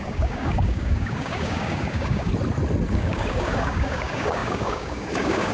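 Small waves washing against a lakeshore, with a low rumble of wind on the microphone.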